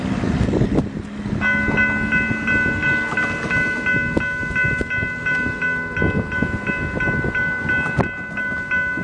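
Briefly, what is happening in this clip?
Railroad crossing warning bell ringing in a fast, even, repeating ding as the crossing's gate arms come down.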